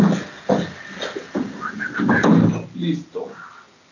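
A voice talking indistinctly, with a few short knocks and clatter mixed in; the sound stops shortly before the end.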